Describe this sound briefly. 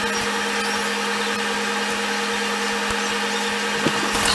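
A steady, even hum made of a few fixed tones.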